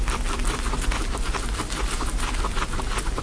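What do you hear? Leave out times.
Two guinea pigs chewing fresh leafy greens: faint, rapid, crisp crunching clicks from their nibbling.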